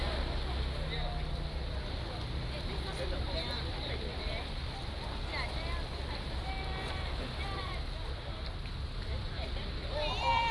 花瓶岩, Hsiao Liouciou Island - In Sightseeing
In Sightseeing, Sound of the waves, Tourists are dabble